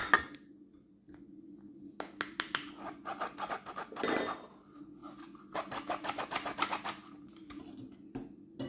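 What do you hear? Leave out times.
Metal wire whisk clinking and scraping against a glass bowl while flour is mixed into beaten egg batter, in uneven bursts with short pauses between.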